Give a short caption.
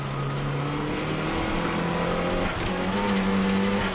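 Turbocharged Nissan Micra's engine heard from inside the cabin, running hard at track speed, its note rising and falling with the throttle.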